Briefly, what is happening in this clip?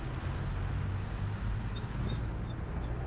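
City street traffic: cars and vans passing in a steady rumble of engines and tyres.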